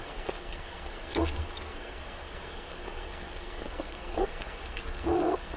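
Squirrels at a wooden feeder: a sharp knock on wood about one and a half seconds in, then a smaller knock and a short scratching thump near the end, over steady faint outdoor background.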